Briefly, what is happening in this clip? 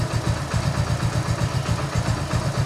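Hero Passion Pro's single-cylinder four-stroke engine idling steadily with even, regular pulses. It runs with a freshly fitted timing chain and cam sprocket and adjusted tappets, and gives no chain rattle or knock: a healthy idle, which the mechanic calls perfect.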